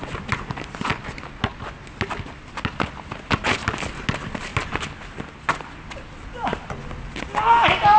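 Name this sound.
basketball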